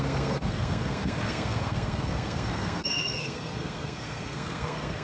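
Steady road traffic and vehicle noise. A voice trails off at the start, there is a single knock about half a second in, and a short high tone sounds about two and a half seconds in.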